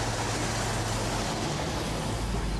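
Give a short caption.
Road traffic: cars passing on the street, with tyre and engine noise swelling as they go by and a steady low hum underneath.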